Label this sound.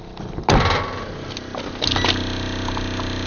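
water pump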